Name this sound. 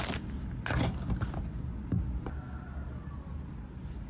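plastic bag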